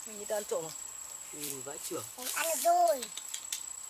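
Voices talking or exclaiming in short bursts, with a thin steady high-pitched tone underneath and a few light clicks near the end.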